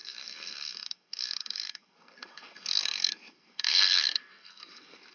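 Drag of a spinning reel buzzing as a hooked lake trout pulls line off it, in four separate runs of about half a second to a second each.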